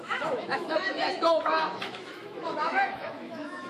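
People talking: several voices chattering in a large hall, none clear enough to make out.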